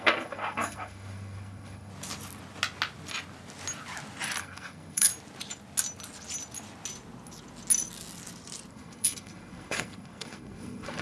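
Shards of broken glass clinking faintly and irregularly against each other and a wooden floor as they are picked up one at a time.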